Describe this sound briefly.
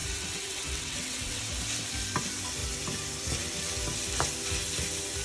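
Ground pork sizzling steadily in a frying pan while a wooden spatula stirs it, knocking and scraping against the pan now and then.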